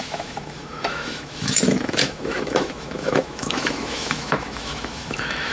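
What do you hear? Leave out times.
Small metallic clicks, taps and scrapes of a brass Schlage Everest lock core being handled and fitted to a pinning tray.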